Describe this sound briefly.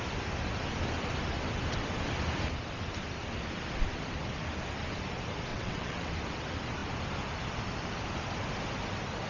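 Steady rush of water pouring through a crumbling old dam and its channel, with a few light footsteps on dry leaf litter and one sharp knock late on.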